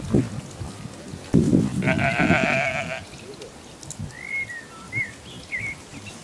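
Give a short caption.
Sheep bleating.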